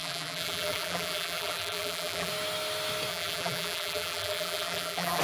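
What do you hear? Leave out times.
3D printer with an E3D hotend printing: the steady whir of the hotend cooling fan under a few steady motor tones.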